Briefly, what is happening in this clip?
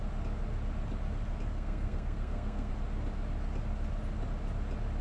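Commuter coach's Cummins ISX12 inline-six diesel idling steadily while the bus is stopped, a constant low hum.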